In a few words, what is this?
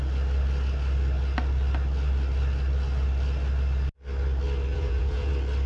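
hum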